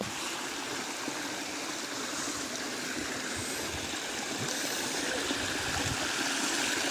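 Rocky stream rushing over boulders, a steady wash of flowing water that grows louder near the end. A single sharp tap comes just under half a second in.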